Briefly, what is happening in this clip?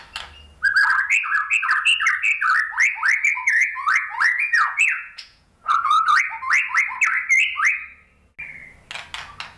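A caged white-rumped shama singing loudly.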